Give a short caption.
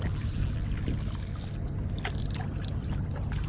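Steady low rumble of wind and sea water washing against breakwater rocks, with scattered light clicks and taps as a small fish is reeled in and landed on the rocks.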